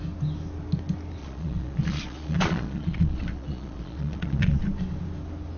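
A few faint, scattered computer mouse and keyboard clicks, with a brief rustle about two seconds in, over a low steady electrical hum.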